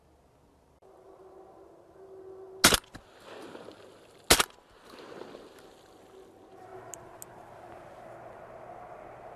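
Two loud, close shotgun shots about a second and a half apart, fired at two ducks that swam up on the water, both of which were downed.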